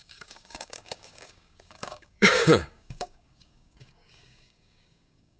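A person coughing once, loudly, about two seconds in, with a smaller follow-up a moment later, after a run of light scratchy clicks.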